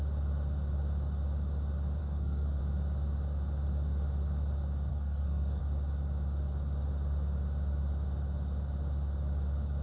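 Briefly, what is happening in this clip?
Single-engine propeller of a Mustang II light aircraft heard from inside the cockpit in flight: a loud, steady engine and prop drone.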